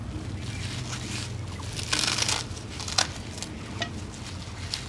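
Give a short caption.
Fresh leafy greens being torn and picked over by hand into a perforated aluminium colander: irregular crinkling rustles and small snaps, over a faint low steady hum.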